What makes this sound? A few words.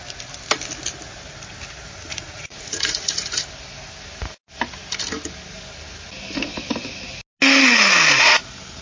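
mixer grinder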